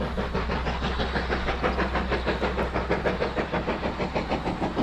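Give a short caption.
Steam locomotive hauling a passenger train, working hard with a rapid, even chuff of exhaust beats that grows louder as it approaches.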